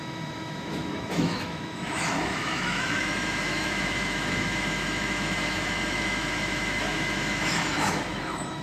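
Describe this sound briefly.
INDEX ABC CNC lathe running, with a steady whine of its drives and several sharp clunks as the tool turret and slides move.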